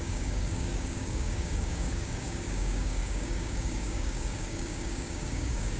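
Steady faint hiss with a low hum underneath: room tone and recording noise, with no distinct sounds.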